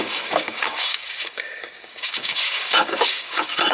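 Metal battery hold-down plate scraping and knocking against the battery tray and hardware as it is worked into position by hand, a run of irregular scrapes and clicks. Near the end comes a sharper metallic clatter as the plate slips out of place.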